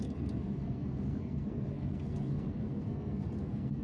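Steady low cabin rumble inside an Airbus A350-900 taxiing in after landing: the engines at idle and the aircraft rolling along the taxiway.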